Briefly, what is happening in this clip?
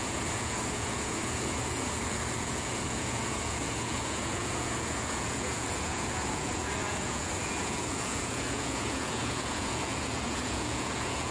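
Hank dyeing machine for viscose yarn running: a steady mechanical hum and rush with a thin high whine held throughout.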